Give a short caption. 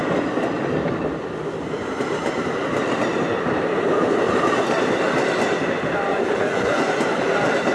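NJ Transit Multilevel bilevel commuter coaches rolling past close by: a loud, steady rumble of steel wheels on the rails.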